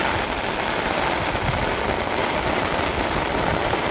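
Steady rain, an even hiss with no pauses.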